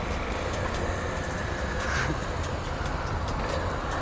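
Honda Tornado 250's single-cylinder engine running steadily as the motorcycle rides through city traffic, heard from a camera on the bike, with a continuous low rumble of engine, wind and road noise.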